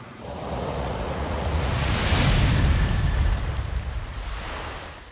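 A deep rushing, rumbling noise swells in about half a second in, peaks in the middle with a bright hiss, and fades out to silence at the end.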